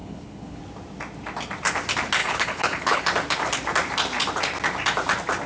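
A small audience applauding, starting about a second in and dying away near the end, the separate claps easy to pick out.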